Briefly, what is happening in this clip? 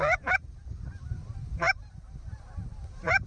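Canada goose honks and clucks: single spaced calls for most of the time.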